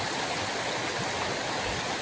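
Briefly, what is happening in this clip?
Steady, even rushing noise like running water, unchanging, with no distinct knocks or clicks.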